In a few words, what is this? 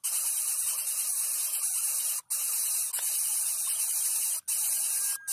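hiss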